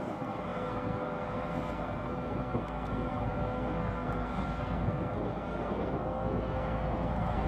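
Ropa Tiger 6 self-propelled sugar beet harvester running as it harvests, a steady machine drone with a constant whine over it.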